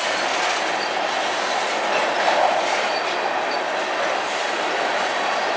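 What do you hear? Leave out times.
Freight cars, covered hoppers and tank cars, rolling past slowly under a track-work slow order, with steel wheels clicking and knocking over the rail.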